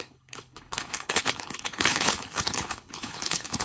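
Crinkly plastic blind bag being torn open and handled: a few light clicks, then from about a second in a dense, steady run of crackling.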